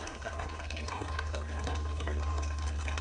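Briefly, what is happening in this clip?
Kitchen faucet running a thin, steady stream that splashes into standing water in a stainless steel sink.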